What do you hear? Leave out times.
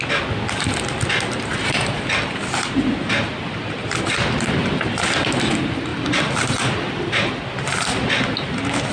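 Plastic 3x3 speedcube being turned by hand.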